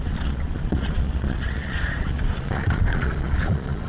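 A hooked snook splashing at the water's surface beside the boat hull, with a few short splashes and knocks over a steady wash of wind and water.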